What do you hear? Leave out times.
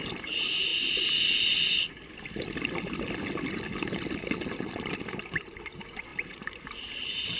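A scuba diver breathing through an open-circuit regulator underwater.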